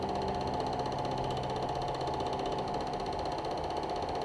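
Film projector running: a steady, rapid mechanical clatter over a constant hum.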